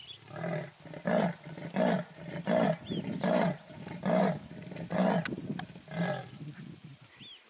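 Leopard's sawing call: a series of about eight deep, hoarse grunts, evenly paced and slowing slightly toward the end, with faint bird chirps behind.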